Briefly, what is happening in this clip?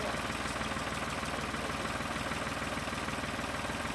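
Farm tractor's diesel engine idling steadily, freshly started.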